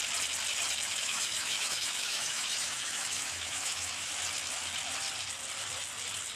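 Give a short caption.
Many small round bells on carnival costumes jingling steadily as masked figures walk past.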